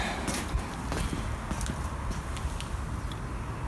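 A few faint, irregular footsteps on paving slabs over a quiet background.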